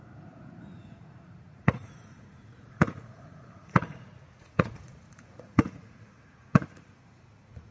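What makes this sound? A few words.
basketball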